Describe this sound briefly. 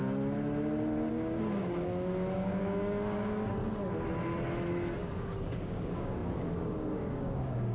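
Fiat Punto Abarth's turbocharged four-cylinder engine heard from inside the cabin on track, revving up through the gears and falling back for braking several times, over steady road and tyre noise.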